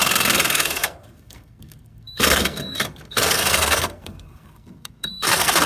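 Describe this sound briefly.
A hand-held power tool hammering rapidly against the bus's aluminum side in bursts.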